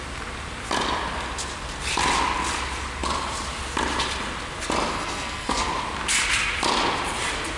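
Tennis balls being struck and bouncing: a sharp knock roughly once a second at an uneven pace, each one echoing in a large indoor tennis hall.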